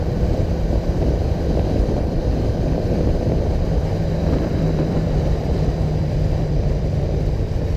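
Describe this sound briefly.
A vehicle engine running at a steady cruise under a constant low rumble of road and wind noise. Its pitch drifts only a little up and down as the speed changes slightly.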